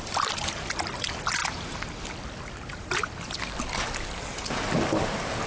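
Shallow seawater sloshing and trickling around hands dipped between rocks, with a handful of sharp clicks and knocks from handling.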